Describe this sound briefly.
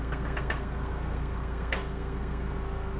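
Petrol engine of a portable bandsaw sawmill running steadily at high throttle while sawing a log.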